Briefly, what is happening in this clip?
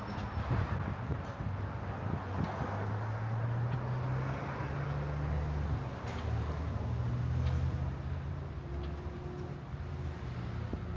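Street traffic: cars going by with a steady low engine rumble and tyre noise.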